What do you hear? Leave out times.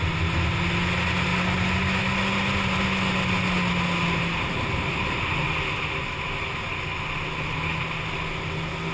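Inline-four sport motorcycle engine running under way, its note rising and falling as the throttle changes, over a steady rush of wind noise.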